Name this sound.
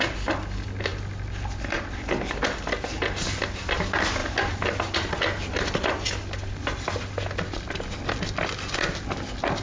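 screwdriver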